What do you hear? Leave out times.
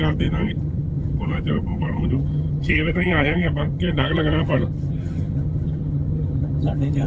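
Steady low rumble of a car's engine and road noise inside the cabin, under men talking.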